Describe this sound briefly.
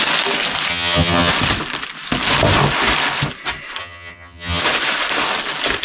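Clear plastic wrapping crinkling and rustling as it is handled and pulled off a resin 3D printer.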